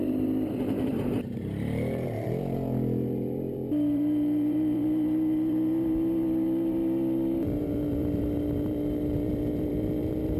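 Husqvarna MC 258A military motorcycle's two-stroke engine running under way. Its pitch wavers up and down for a couple of seconds near the start, then holds steady, shifting slightly lower about two-thirds of the way through.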